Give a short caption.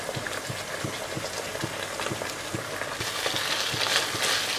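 Minced meat, tomato paste and cut green beans sizzling in a non-stick pan as the beans are tipped in and stirred with a metal spatula, with scattered light clicks.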